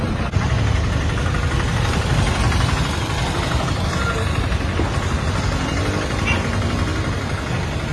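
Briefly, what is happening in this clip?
Auto-rickshaw's single-cylinder engine running steadily close by as it creeps through a water-filled pothole, a low, even rumble throughout.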